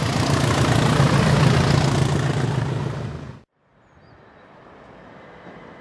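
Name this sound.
train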